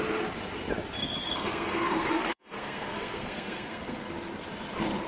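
Auto-rickshaw engine and road noise heard from inside its open-sided passenger cabin while it drives through traffic: a steady, noisy rumble with a sharp click about a second in. The sound cuts out for a moment a little past halfway.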